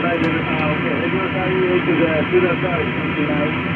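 Icom IC-7300 HF transceiver's speaker carrying a weak single-sideband voice signal, faint speech half-buried in steady receiver hiss. It is received on a 20-meter antenna while the radio is tuned to the 17-meter band.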